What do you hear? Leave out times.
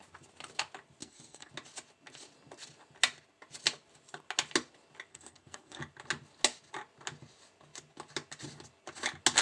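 Irregular light clicks and taps of a plastic tub of ferric chloride etchant being handled.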